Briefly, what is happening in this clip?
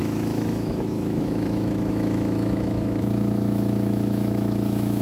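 Motor fishing boat's engine running steadily under way.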